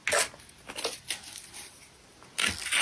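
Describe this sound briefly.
Carpenter's pencil scratching on a rough concrete block wall in runs of quick back-and-forth strokes, marking out the outline of an electrical box, with a couple of short pauses.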